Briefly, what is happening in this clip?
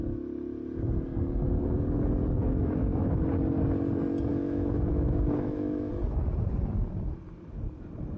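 Honda C90 single-cylinder four-stroke engine in a Honda Dax, heard from the bike while riding. The engine note climbs in pitch over several long pulls, each breaking off and starting again lower, with a low rumble underneath.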